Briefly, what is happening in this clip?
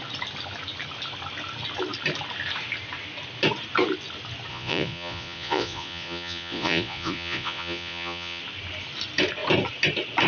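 A wooden spatula stirring a simmering pot of beef and chana dal stew, with irregular knocks and scrapes against the pot over a faint steady bubbling hiss.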